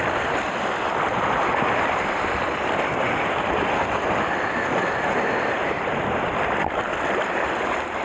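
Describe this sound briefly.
Sea waves washing and splashing against a rocky shore, a steady rushing.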